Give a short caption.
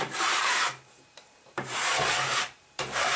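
A blue plastic furnace-control housing scraped across a wooden tabletop in four strokes, sweeping up drill shavings.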